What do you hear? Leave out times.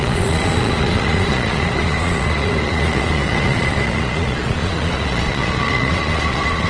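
Double-stack intermodal well cars rolling steadily past on a tight curve. The wheels rumble on the rails under several high, drifting squeal tones that fade in and out: wheel flanges grinding against the rail in the curve.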